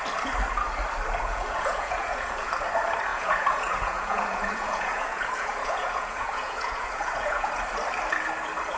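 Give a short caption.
Steady rushing of running water, an even flowing wash with small fluctuations.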